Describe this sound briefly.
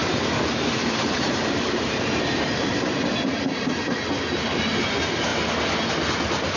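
Freight train cars rolling past at steady speed, a continuous rumble with a rapid patter of wheel clicks over the rails.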